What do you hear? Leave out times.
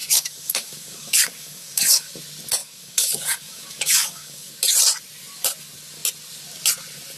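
Flat steel spatula scraping and turning crumbly moong dal roasting in an iron kadhai.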